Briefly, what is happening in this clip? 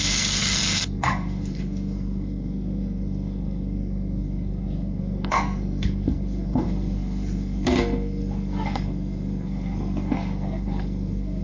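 Halved chickens sizzling in their juices in a double-sided grill pan, with light clicks of metal tongs turning them.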